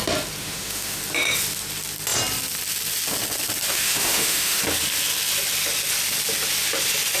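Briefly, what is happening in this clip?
Onions and tomatoes frying on high heat in oil in a stainless steel pan: a steady sizzle, with sharp clicks and scrapes now and then from a metal utensil against the pan.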